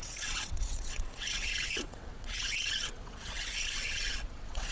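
Spinning reel cranked in spurts while a hooked bass is reeled in: a rasping whir that starts and stops several times.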